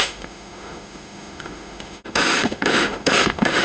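A few isolated soft clicks, then, after an abrupt cut about two seconds in, dense rustling and clicking right at the microphone, like hands or clothing brushing against the camera.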